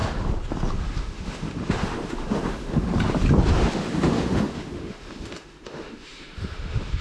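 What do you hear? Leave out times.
Skis sliding and turning through snow, with wind rushing over the microphone.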